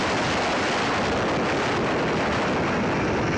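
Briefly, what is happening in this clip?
Suzuki RM125 two-stroke dirt bike engine running under way.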